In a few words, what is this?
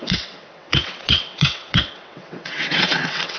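hammering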